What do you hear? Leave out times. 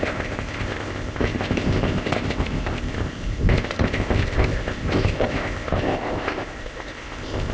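Mountain bike riding down a snowy forest trail: a steady rushing of tyres over snow and air past the microphone, with frequent knocks and rattles as the bike goes over bumps.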